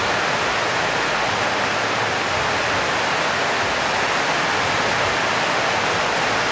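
Steady, even rushing hiss that does not change or break.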